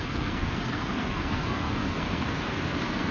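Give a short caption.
River water rushing over stones and a low weir: a steady, even rush that grows a little louder.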